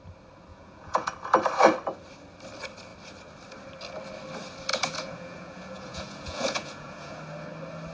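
Handling of a disposable face mask: scattered rustles and small clicks as the mask is pulled off a mug, unfolded and put on, with the clearest cluster about one and a half seconds in and single crackles later.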